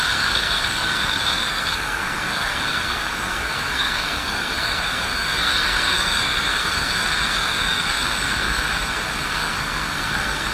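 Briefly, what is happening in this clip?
Drone's electric motors and propellers running steadily in flight: a high whine that wavers slightly in pitch over a broad rushing hum.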